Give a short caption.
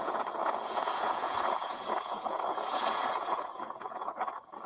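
Wind-driven waves breaking against a low oyster reef and washing up a marsh shoreline.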